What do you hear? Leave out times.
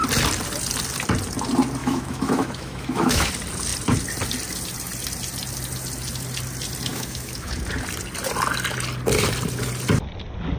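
Water from a hose splashing and trickling over a bamboo spout and down a wet wooden marble run, with scattered sharp clicks of glass marbles knocking together.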